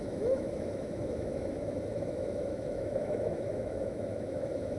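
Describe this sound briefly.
Steady rush of a rocky stream and small waterfall, heard dull and muffled through a waterproof camera case.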